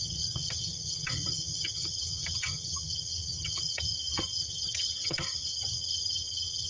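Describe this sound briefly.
Night chorus of crickets and other insects, a steady high trilling.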